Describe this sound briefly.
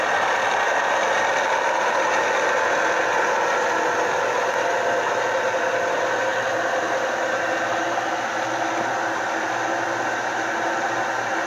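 Milling machine running steadily while a Tormach Super Fly cutter with a high-speed steel insert takes a facing cut across an aluminum block.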